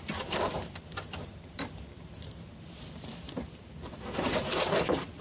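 Soft rustling and scattered light clicks of hands pushing polyester fibrefill stuffing into a doll's cloth body. It is quietest in the middle, and the rustling grows louder near the end.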